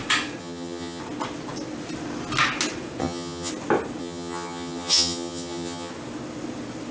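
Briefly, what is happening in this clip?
Kitchen tongs clicking and tapping against a metal wire cooling rack and a plate while picking up fried mozzarella sticks: a handful of short, sharp clicks.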